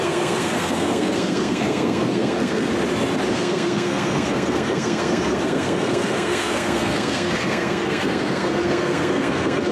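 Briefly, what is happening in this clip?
Covered hopper cars of a long freight grain train rolling past close by: a steady, loud rumble of steel wheels on rail with clickety-clack over the rail joints and a steady hum through it.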